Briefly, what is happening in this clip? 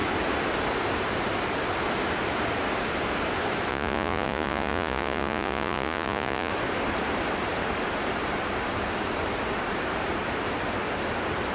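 Steady wash of ocean surf breaking, an even noise without pauses.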